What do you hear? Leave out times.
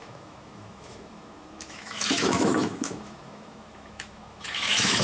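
Plastic Lego bricks clicking and snapping together and tapping on a wooden tabletop, in scattered single clicks.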